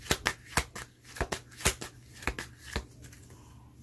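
A deck of oracle cards being shuffled by hand: a quick run of sharp card snaps, about five a second, that stops about three seconds in.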